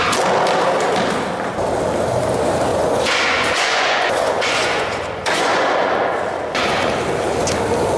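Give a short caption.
Skateboard wheels rolling on a concrete floor with a continuous rumble, broken by repeated thuds and clacks of boards being popped, landed and slapping the ground.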